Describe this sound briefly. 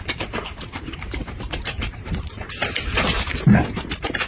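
Close-miked chewing and biting of rolled coarse-grain pancakes (jianbing) filled with scallions and meat: many irregular sharp clicks and wet mouth sounds, with a few louder bites.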